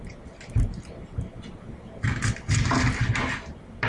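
Kitchen knife cutting an onion on a wooden cutting board: a knock about a second in, a longer stretch of scraping and rustling, and a sharp click near the end.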